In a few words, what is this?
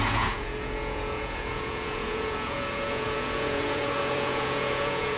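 engine starter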